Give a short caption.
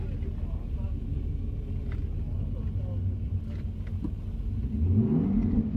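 Holden VZ SS Ute's 5.7-litre V8 idling, heard from inside the cabin as a steady low rumble.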